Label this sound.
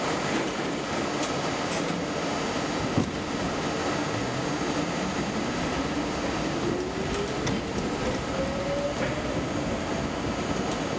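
subway train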